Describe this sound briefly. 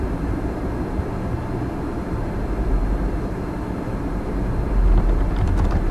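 Computer keyboard typing.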